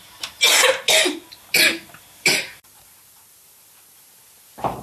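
A person coughing, four short harsh coughs in quick succession, followed a couple of seconds later by one dull low thump.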